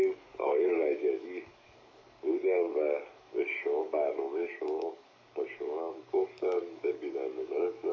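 A caller speaking over a telephone line, the voice thin and narrow in tone, with a couple of short pauses.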